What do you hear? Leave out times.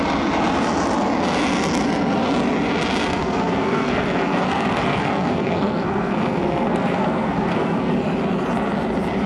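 Blue Angels F/A-18 Hornet jets passing, their twin General Electric F404 engines making loud, continuous jet noise.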